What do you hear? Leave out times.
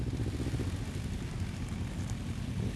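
Motorcycle engines running at low road speed in a group ride, heard close from a bike-mounted microphone, with the engine note rising and falling several times as riders work the throttle.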